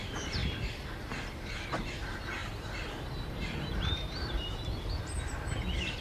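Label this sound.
bird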